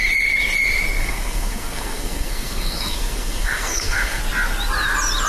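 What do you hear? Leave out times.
Several birds calling and singing: a mix of chirps, short whistled notes and quick trills.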